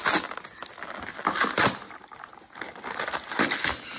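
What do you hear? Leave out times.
A dog tearing and crinkling wrapping paper off a present with its mouth and paws: irregular rustling with a few sharper rips.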